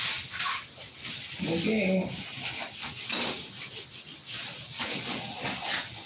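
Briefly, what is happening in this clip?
Hand sanding and rubbing on the painted surface of a balsa model airplane.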